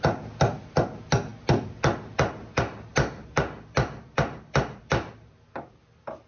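Small hammer tapping a new universal joint's needle-bearing cup into the steel yoke of a Triumph Spitfire axle shaft: even metal-on-metal taps about three a second, growing lighter and stopping about five seconds in, then two softer taps.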